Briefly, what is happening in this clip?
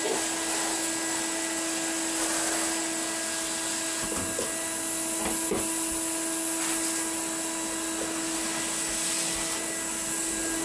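A 1988 Numatic Henry HVR200 cylinder vacuum cleaner runs steadily with a constant motor whine and suction hiss, its newly fitted carbon brushes bedding in. Occasional sharp knocks and clicks come through.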